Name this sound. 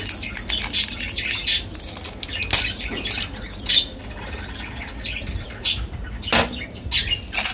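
bird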